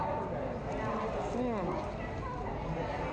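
Background voices talking in a busy restaurant, with someone chewing a crusty sandwich close to the microphone.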